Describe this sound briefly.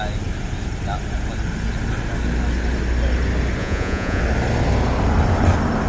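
Indistinct distant voices over a steady low rumble.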